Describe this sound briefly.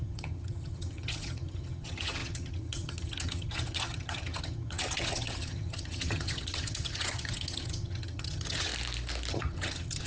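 Plastic packaging crinkling and rustling in irregular bursts as small kit parts are handled and a packet is picked at with the fingers.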